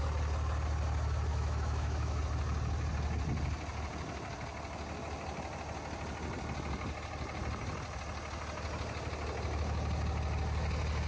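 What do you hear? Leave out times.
2004 5.9 Cummins inline-six turbo diesel idling steadily.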